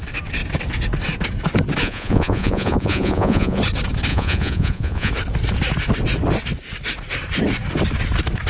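A footballer running hard with the camera on his body: close, heavy breathing over rapid footfalls on artificial turf, with wind rumble on the microphone.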